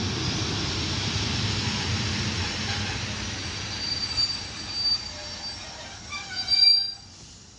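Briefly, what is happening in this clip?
EU07 electric locomotive and its passenger coaches rolling past while braking, with a high squeal from the wheels and brakes.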